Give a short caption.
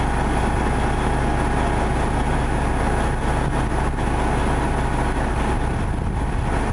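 Heavy truck diesel engine running steadily, a deep even rumble.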